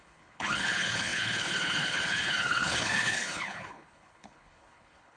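Electric food processor shredding cheddar cheese. Its motor switches on about half a second in and runs with a steady whine for about three seconds, then winds down with a falling pitch and stops.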